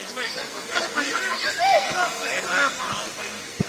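Voices of young players and spectators shouting and calling across an outdoor football pitch, several short high-pitched calls scattered throughout, with a faint knock near the end.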